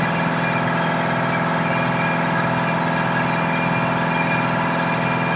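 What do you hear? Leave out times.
Desktop diode laser engraver running as it burns a pattern into wood.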